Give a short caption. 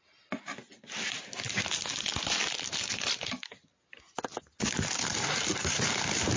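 A parcel being torn open by hand: a black plastic bag wrapping crinkling and rustling, with tearing of the packaging.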